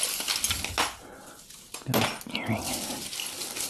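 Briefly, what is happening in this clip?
Costume jewelry being handled and sorted: metal pieces, chains and beads clinking and rustling.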